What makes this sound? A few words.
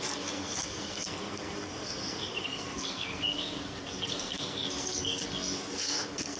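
birds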